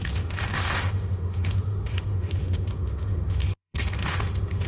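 Plastic sheet crinkling and crackling in irregular clicks as drying sago vadams are handled and turned over on it, over a low steady hum; the sound drops out completely for a moment near four seconds in.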